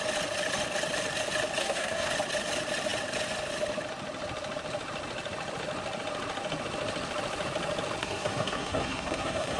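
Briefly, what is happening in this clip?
Wood lathe running steadily while a long boring bar hollows the neck of a spinning redwood vase: a steady whine with a hiss of cutting.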